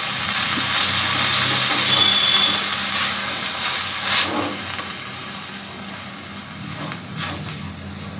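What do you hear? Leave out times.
Silicone spatula stirring and scraping sugared grated coconut around a non-stick kadai over a gas flame, with a soft sizzle as the coconut filling cooks.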